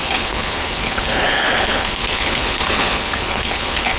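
Irregular light clicks of a computer keyboard and mouse being worked, over a steady low hum.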